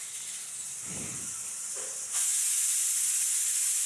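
A loud, steady hiss that starts suddenly about halfway through and holds level.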